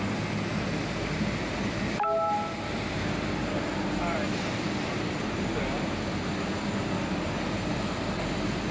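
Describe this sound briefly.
Steady machinery hum in a factory hall.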